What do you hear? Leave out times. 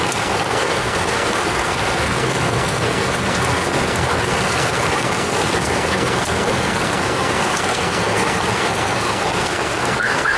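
Torrential rain falling steadily in a thunderstorm downpour, a dense even hiss.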